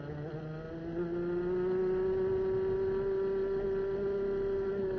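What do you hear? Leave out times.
Racing kart's two-stroke engine heard onboard at full throttle.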